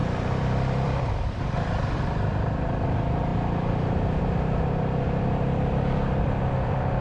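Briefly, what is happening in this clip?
Honda CRF450RL's single-cylinder four-stroke engine running at low road speed, heard from the riding bike.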